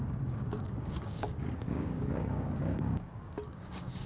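A shot putter's standing throw from a concrete ring: a single sharp thump about three seconds in, the loudest moment, as he drives through the throw and lets the shot go. A low rumble sits under it and eases just after.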